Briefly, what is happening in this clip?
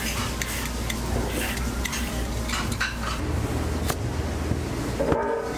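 Kitchen prep sounds over a steady low hum.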